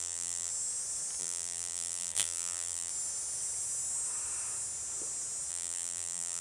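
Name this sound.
insects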